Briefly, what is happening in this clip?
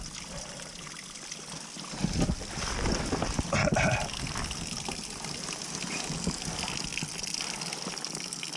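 Water trickling and running down a wet rock gully, a steady hiss, with gusts of wind buffeting the microphone and scattered knocks and scrapes of scrambling over rock.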